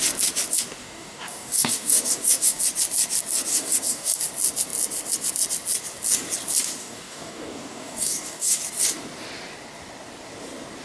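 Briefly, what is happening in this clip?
Long fingernails scratching through hair on a dandruff-flaked scalp. The strokes are fast and dry.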